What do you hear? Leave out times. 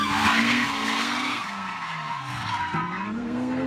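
Drift cars' engines revving up and down hard as they slide sideways through the corners, the engine notes climbing and dropping over and over, with tyres skidding and squealing in several loud swells.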